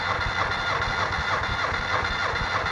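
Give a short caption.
Starter motor cranking a Nissan twin-cam 16-valve four-cylinder engine that spins over without firing, its spark plugs out and its ignition and injection disconnected. It makes a steady, rhythmic churn, with one sharp click just after it begins. This is a compression test on cylinder one, which builds to about 14.5 bar.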